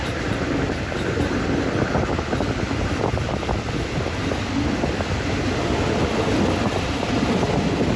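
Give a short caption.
Passenger train running at speed, heard from an open carriage window: wheels on the rails under heavy wind rushing over the microphone.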